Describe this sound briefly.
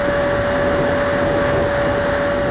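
Electric ducted fan of a 50mm EDF model jet whining at a near-constant pitch over a steady hiss, heard from on board the plane.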